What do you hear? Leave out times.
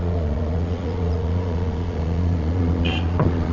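Doosan excavator's diesel engine running steadily.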